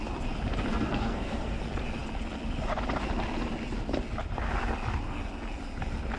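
Mountain bike rolling fast down a gravelly dirt trail: steady wind rumble on the microphone and tyre noise, with scattered short rattles and knocks from the bike over bumps.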